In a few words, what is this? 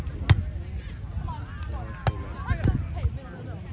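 volleyball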